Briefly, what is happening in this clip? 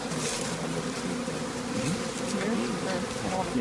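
Honeybees buzzing in a steady hum around an open hive box being stocked from a package of bees.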